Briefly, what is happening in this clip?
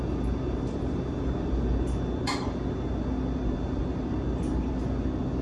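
A metal spoon clinks against a bowl several times as soup is eaten.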